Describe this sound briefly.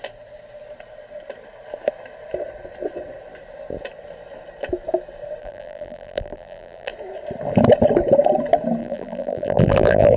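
Muffled underwater sound from a submerged camera: a steady hum with scattered clicks.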